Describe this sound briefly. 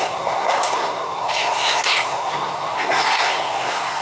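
Pages of a large photo book turned by hand: several soft paper swishes and rustles.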